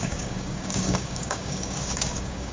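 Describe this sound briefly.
Scattered light plastic clicks and taps from a laptop keyboard being handled and pressed as it is fitted back into a Dell Studio laptop. A faint low hum runs underneath.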